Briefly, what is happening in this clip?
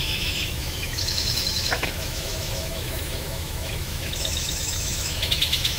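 Several small songbirds singing and calling in short phrases and trills, one after another, over a steady low background rumble.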